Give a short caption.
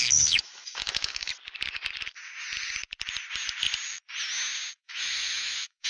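Swiftlet-house lure recording ('suara inap', played to draw edible-nest swiftlets in to roost) of edible-nest swiftlet calls.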